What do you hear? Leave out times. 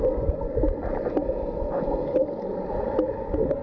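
Sound picked up underwater by the camera while snorkelling over a coral reef: a muffled rumble of water with a steady droning hum and scattered sharp clicks and crackles.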